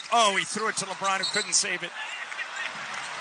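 Background basketball broadcast at low level: a commentator's voice for about two seconds, then arena noise with a basketball being dribbled on the court.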